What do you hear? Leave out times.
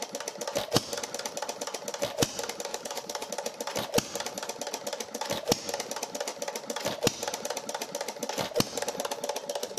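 Early-1900s Carlisle & Finch quarter-horsepower hit-and-miss gas engine running, with a steady rapid clatter from its mechanism.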